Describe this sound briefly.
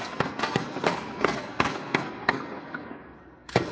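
Rapid gunfire.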